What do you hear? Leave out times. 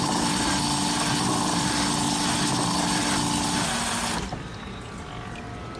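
Single-cup washer's pump spraying a jet of water up into the wash chamber.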